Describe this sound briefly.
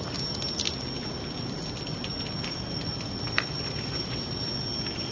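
Light crackling steps on wet pavement littered with broken glass and debris, over a steady outdoor hiss with a constant high-pitched whine.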